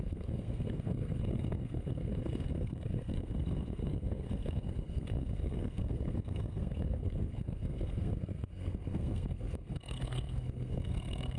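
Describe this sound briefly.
Wind buffeting the microphone of a camera mounted on a moving vehicle, over a steady engine drone as it rides at road speed.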